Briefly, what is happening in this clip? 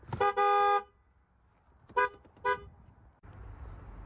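Ram pickup truck horns honked again and again.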